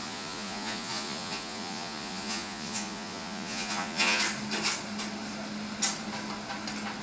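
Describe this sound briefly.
Metal spatulas clacking and scraping on a large round flat-top griddle as the cook tosses and chops food, in irregular bursts of taps. A steady hum runs underneath.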